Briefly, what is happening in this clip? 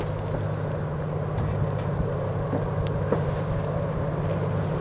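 Diesel locomotives of an approaching intermodal freight train, an EMD SD70M-2 leading a GE C44-9W: a steady low engine drone that grows slowly louder as the train nears.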